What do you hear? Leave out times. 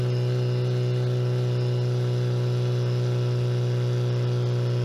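Mazda Miata four-cylinder engine running, heard at its exhaust.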